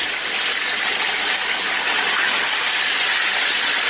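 Whole fish frying in hot oil in a pan, a steady sizzle.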